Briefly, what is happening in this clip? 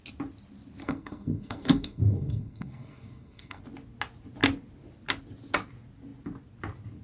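Small plastic and metal parts being handled and fitted together: scattered light clicks and taps as a mains plug and a power-tool handle, with its switch and screws, are reassembled by hand.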